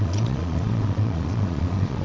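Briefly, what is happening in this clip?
Microwave oven running with a steady low hum.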